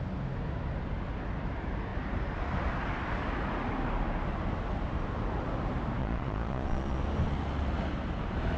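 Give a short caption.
Busy city street traffic: cars and buses running past in a continuous rumble.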